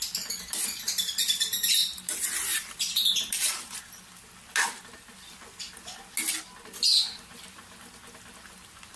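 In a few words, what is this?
spatula stirring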